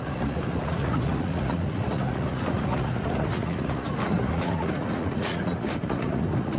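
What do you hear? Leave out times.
Narrow-gauge steam train hauled by the Bagnall locomotive Sea Lion, heard from an open carriage: steady running noise of wheels on the rails and the carriage rattling.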